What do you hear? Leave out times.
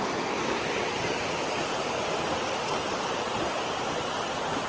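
A few soft low thumps.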